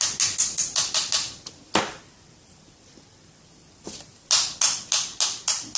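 A paintbrush tapped over and over, sharp clicks about three or four a second, flicking spatters of wet shimmer paint onto a card. The tapping stops about one and a half seconds in, gives one more click, and after a short quiet gap starts again about halfway through.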